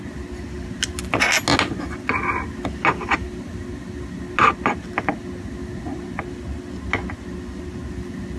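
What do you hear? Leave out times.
Small hammer tapping a watch part held in pliers against a workbench.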